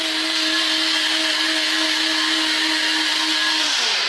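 NutriBullet personal blender running loud at full speed, blending coffee, coconut water and ice cubes: a steady motor whine over churning contents. Near the end the motor is released and winds down with a falling pitch.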